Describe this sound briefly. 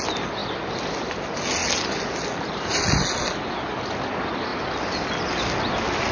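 Steady outdoor background noise.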